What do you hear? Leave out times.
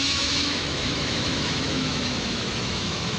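Fire truck's diesel engine speeding up from idle under pump load as the pressure governor is dialed up.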